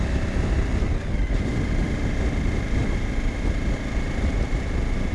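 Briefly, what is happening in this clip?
Motorcycle ride at steady speed.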